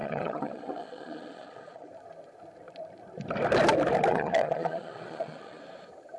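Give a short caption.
Scuba diver breathing through a regulator underwater: each exhalation is a loud gurgling rush of bubbles, and a quieter hissing inhalation comes between them.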